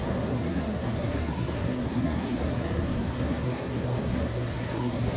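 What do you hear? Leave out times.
A charter fishing boat's engines running steadily at cruising speed, a low even drone, with rushing water from the wake.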